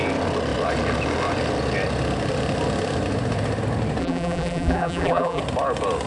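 Small open-wheel race car engines and a four-wheeler idling steadily on a dirt track during a caution, with a voice heard briefly near the end.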